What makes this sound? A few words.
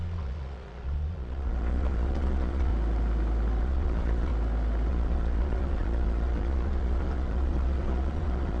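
excavator engine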